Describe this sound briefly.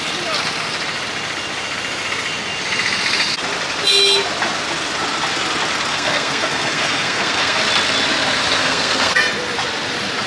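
Road traffic running steadily.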